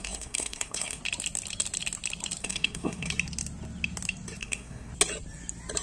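Mustard seeds spluttering and crackling in hot oil in a metal kadai as a tempering, while a steel spatula stirs and scrapes the pan. The dense crackle thins out after about five seconds, leaving a few sharper knocks of the spatula on the pan near the end.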